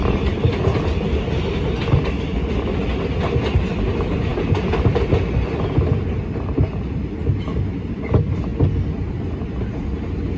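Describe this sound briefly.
Onboard an R142 subway car running on elevated track: a steady rumble of wheels on rail, with irregular clacks as the wheels pass over rail joints.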